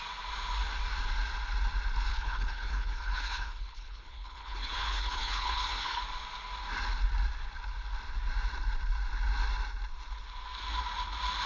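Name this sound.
wind noise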